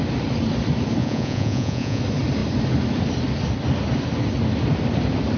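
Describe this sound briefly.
Covered goods wagons of a freight train rolling past close by at a steady pace: a steady rumble and clatter of steel wheels on the rails.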